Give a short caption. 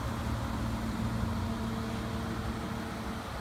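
Aston Martin DB9 Volante's V12 engine idling steadily, a low even hum.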